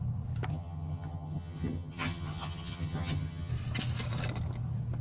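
A cardboard inspection tag being handled on a fire extinguisher: a few sharp clicks and papery rustles, loudest about two and four seconds in, over a steady low hum.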